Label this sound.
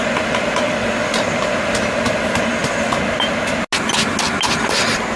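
mortar and pestle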